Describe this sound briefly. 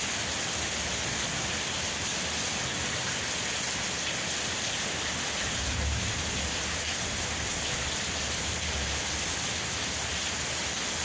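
Rain falling steadily as an even hiss, with low rumbles of thunder.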